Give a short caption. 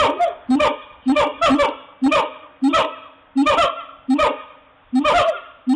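Siamangs calling.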